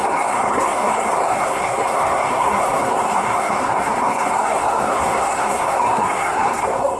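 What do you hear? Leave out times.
A few clicks as a bicycle tyre is set in a ring-type stretch wrapping machine.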